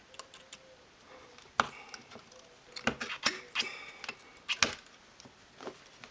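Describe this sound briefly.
Hobby-knife blades worked into the seam between an iPod Classic's front and its metal back case.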